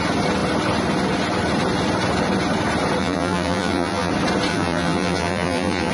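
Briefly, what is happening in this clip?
Wood-bark shredder driven by a 6.5 hp petrol engine, running steadily.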